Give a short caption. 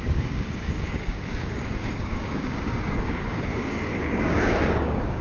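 Wind rumbling on the microphone over the steady noise of street traffic.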